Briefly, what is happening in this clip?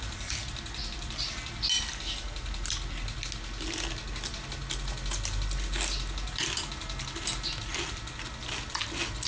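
Chopsticks clicking and tapping against plates, bowls and the serving platter while people eat, in scattered sharp clicks with a few quick flurries.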